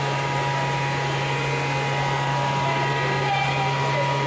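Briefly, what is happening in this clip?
Steady machinery hum of brewery plant: a constant low hum with two faint steady whines above it and an even background noise, unchanging throughout.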